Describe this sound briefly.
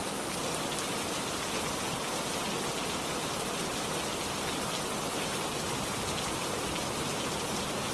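A pan of meatball soup simmering: a steady fizzing hiss with faint fine crackles.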